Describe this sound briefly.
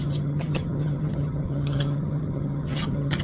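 Trading cards being slid one at a time off a small stack held in the hands, giving several short, soft scuffs of card stock. A steady low hum runs underneath.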